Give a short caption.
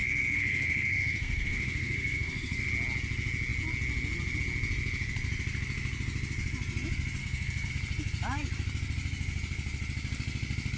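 Night chorus in a wet rice field.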